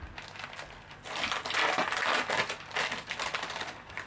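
Eyeliner stencil packaging being handled and opened: a run of small rustles and clicks, loudest about two seconds in.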